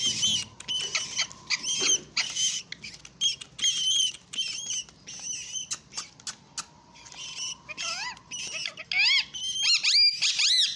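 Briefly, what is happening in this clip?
Indian ringneck parakeet (rose-ringed parakeet) chirping.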